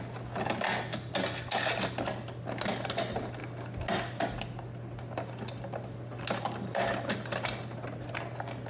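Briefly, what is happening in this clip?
Hands working a plastic Bruder toy garbage truck.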